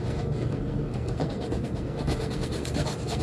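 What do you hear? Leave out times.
Dry, brittle paper and cardboard scratching and crackling in scattered short bursts as an old build sheet is scraped and peeled off its glued cardboard backing. A steady low hum runs underneath.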